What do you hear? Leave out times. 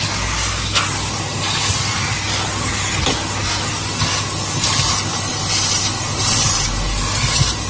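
Henry canister vacuum cleaner running steadily with a low motor hum, its crevice nozzle sucking at a rubber van floor mat.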